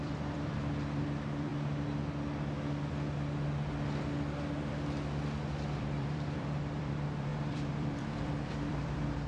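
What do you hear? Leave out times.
Diesel engine of a trailer-mounted wood chipper running at a steady drone.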